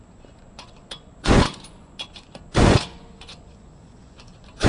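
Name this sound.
air tool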